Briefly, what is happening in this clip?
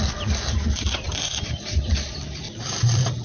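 Stick (arc) welding on a steel wheel rim, laying weld to thicken the joint.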